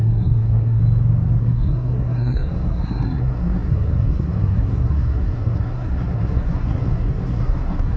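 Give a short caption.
City street ambience: a steady rumble of road traffic with passers-by chatting.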